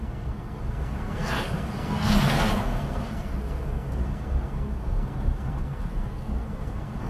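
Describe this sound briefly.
A car driving through city traffic: a steady low rumble of engine and road noise.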